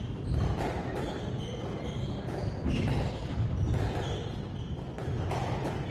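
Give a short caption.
Squash rally: the ball repeatedly struck by rackets and smacking off the walls, with shoes squeaking on the wooden court floor.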